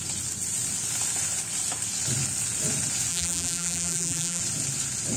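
Chopped onion sizzling in hot oil in a kadai, stirred with a metal spatula, with a few soft stirring sounds about halfway through and near the end.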